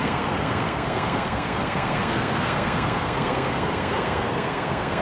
water crashing into rocks at the Playa de Benijo (sony d50)